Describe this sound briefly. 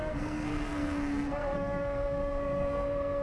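Honda Hornet's inline-four engine through a straight-pipe exhaust with no muffler, under way.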